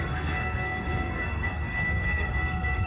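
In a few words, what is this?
train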